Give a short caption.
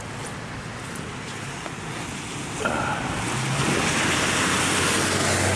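A car passing close by on a rain-soaked road, its tyres hissing on the wet asphalt.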